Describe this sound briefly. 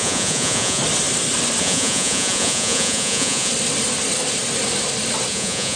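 Peppercorn A1 class steam locomotive 60163 Tornado moving slowly past, giving off a loud, steady hiss of steam.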